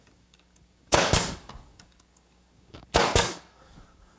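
Grex 18-gauge pneumatic brad nailer firing twice, about two seconds apart, driving brads into plywood; each shot is a sharp crack.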